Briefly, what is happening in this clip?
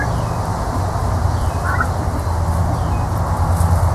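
Young turkeys feeding on grass, giving a few short, high, upward-sliding trills, about four scattered through.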